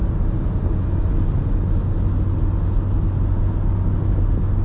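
Steady in-cabin drive noise of a Dacia Jogger 140 Hybrid at motorway speed: tyre and road rumble with an even low hum from its 1.6-litre four-cylinder petrol engine, pulling uphill.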